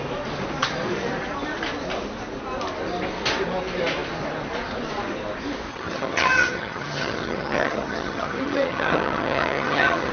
recorded with binaural microphones